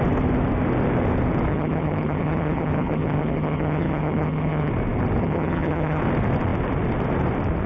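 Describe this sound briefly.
Parkzone Radian's electric motor and propeller running at full power, heard from a camera on the plane's nose and buried in heavy wind rush on the microphone. It starts abruptly as the glider is thrown into the air.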